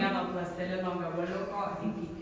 Vilnius, Lithuania, night excusion in Lukiskiai prison
Night walk in recently closed Lukiskiai prison. Interrogation/interview room. Recorded with Sennheiser ambeo headset.